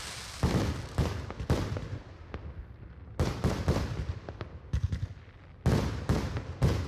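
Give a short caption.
Aerial fireworks display.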